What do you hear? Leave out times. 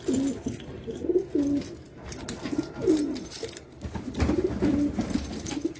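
Domestic pigeons cooing, a string of short low coos repeated throughout, with scattered light clicks.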